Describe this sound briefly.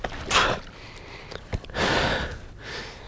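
A man breathing hard.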